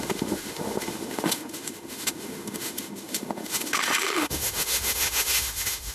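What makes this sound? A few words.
hoof rasp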